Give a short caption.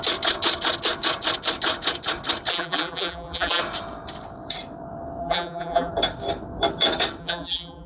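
Manual hydraulic shop press being worked to bring its ram down onto a control-arm bushing. First come scattered metal clicks and knocks.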